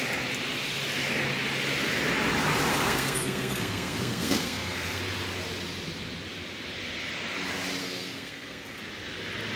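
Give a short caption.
Road traffic passing: a vehicle's engine noise swells and fades.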